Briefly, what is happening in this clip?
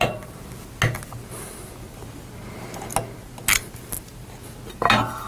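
Small metal tools and parts clinking and knocking on a workbench as they are handled and set down, a few light clicks early.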